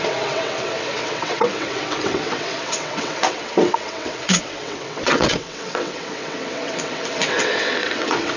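Inside a passenger train carriage: a faint steady hum broken by a series of sharp clicks and knocks, the loudest a single click a little under one and a half seconds in, with a quick cluster of knocks past the middle.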